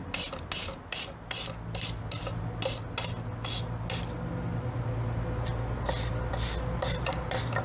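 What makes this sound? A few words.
wire brush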